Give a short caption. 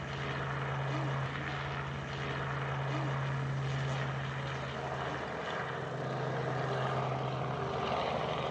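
Robinson R44 light helicopter lifting off and flying away.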